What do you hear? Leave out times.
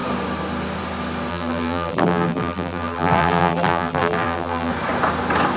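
Volvo EC210 hydraulic excavator running steadily under load, with its bucket scraping and knocking through rocky soil in several loud bursts.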